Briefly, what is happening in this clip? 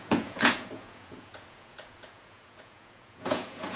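Knife cutting through the tape and cardboard of a wine gift box.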